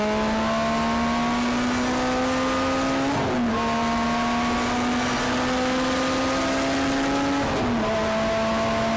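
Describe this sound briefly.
Lotus Elise race car's four-cylinder engine at racing speed, heard from inside the cockpit. Its pitch climbs slowly in each gear and drops sharply at each gearchange, with a couple of deeper falls and recoveries as the car slows and picks up again.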